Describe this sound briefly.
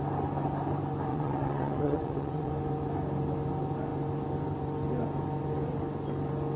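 A steady low drone made of several held tones, a background sound bed.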